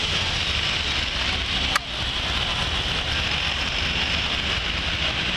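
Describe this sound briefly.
Busy downtown street ambience: steady road-traffic rumble from passing cars and motorcycles mixed with the murmur of a large crowd of pedestrians.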